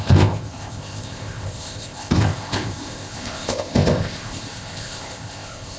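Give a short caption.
Water from a sink's spray hose hissing as it rinses loose scales off a freshly scaled pollock and a fish scaler.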